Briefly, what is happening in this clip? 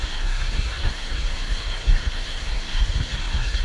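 Waterfall: a steady rushing hiss of falling water, with scattered irregular low thumps throughout.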